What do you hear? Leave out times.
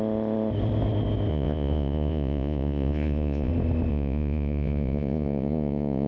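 Motorcycle engine running under way, its pitch climbing as it accelerates and dropping at each gear change several times, heard from close on the bike.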